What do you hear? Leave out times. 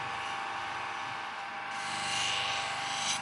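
Small bench grinder fitted with a 180-grit abrasive wheel, switched on with a click and running up to a steady whine as a knife blade is worked on it.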